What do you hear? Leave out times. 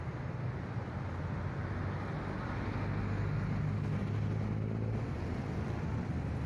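Road traffic: car engines running and tyre noise.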